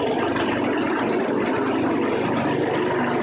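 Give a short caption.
Small single-cylinder lawnmower engine with a cast-iron cylinder liner running steadily at raised revs, turning a belt-driven alternator as a 12 V generator that has no load on it yet.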